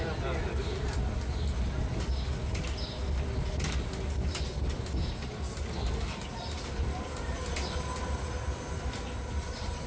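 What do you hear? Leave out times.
Open-carriage tourist road train rolling along cobbled streets: a steady low rumble from the carriages.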